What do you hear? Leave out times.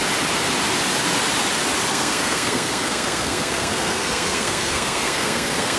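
Steady, even rush of Amicalola Falls, the waterfall's water pouring down.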